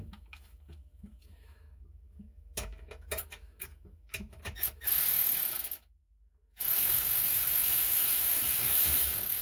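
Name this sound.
cordless ratchet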